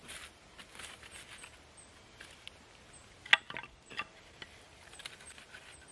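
Light scraping and rustling of charred wood and ash being handled in a stone fire pit as it is cleared for a new fire, with one sharp knock a little past halfway and a smaller one just after.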